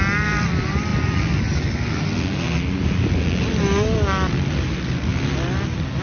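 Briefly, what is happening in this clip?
Several motocross bikes racing on a sand track, their engines revving up and down as they pass and overlapping one another.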